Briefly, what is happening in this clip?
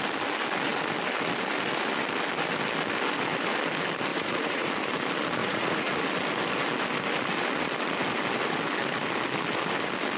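Heavy rain pouring down steadily.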